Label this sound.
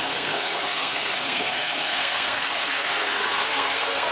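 shower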